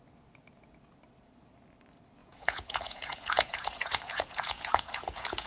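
Softened cream cheese and plain yogurt being stirred together in a bowl. There is little sound at first, then from about two seconds in comes a quick, continuous run of wet squelches and clicks as the utensil works through the mixture.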